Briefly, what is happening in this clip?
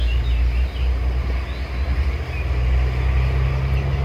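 Outdoor ambience.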